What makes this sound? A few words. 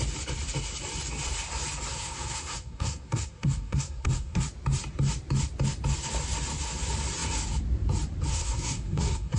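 brush on woodblock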